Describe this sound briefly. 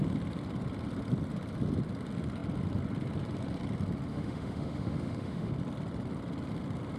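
Jukung outrigger boat engines running steadily, mixed with the rush of choppy, breaking water.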